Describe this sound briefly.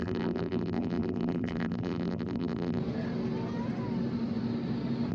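Airliner cabin noise in flight.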